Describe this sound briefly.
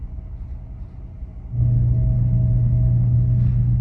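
Steady low drone of the car ferry's engines and machinery, heard inside a passenger cabin.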